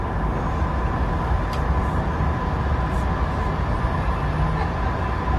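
Steady rumble of a VIA Rail passenger coach running along the track, heard from inside the car: wheels on the rails, with a faint steady high tone over it.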